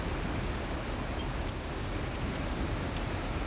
Hunsballevej, Struer, Danmark - Struer Beach heavy wind, distant sea.
Struer_Beach heavy wind, distant sea. Recorded with Rode NT-SF1 Ambisonic Microphone. Øivind Weingaarde.
30 September 2022, ~17:00